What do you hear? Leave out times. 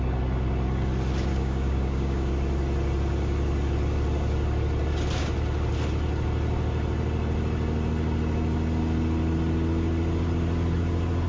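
Caterpillar C15 diesel of a Kenworth T800 running under way at highway speed, heard inside the cab.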